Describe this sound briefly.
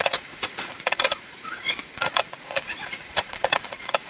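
Adjustable wrench clinking on the outer tie rod end's jam nut as it is turned and repositioned to tighten the nut.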